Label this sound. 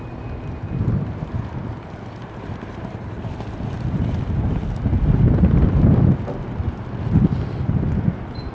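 wind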